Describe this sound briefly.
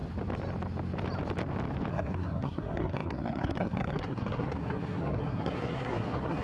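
Wind buffeting the phone's microphone over the steady running noise of a moving open-sided vehicle, with frequent short rattles and knocks from the body as it rides along.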